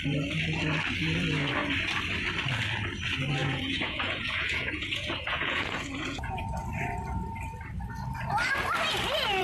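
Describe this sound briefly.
Indistinct talking over a steady rushing hiss.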